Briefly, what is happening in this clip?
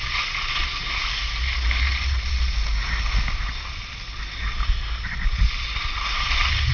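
Skis hissing and scraping over packed snow on a downhill run, heard from a GoPro on a ski pole.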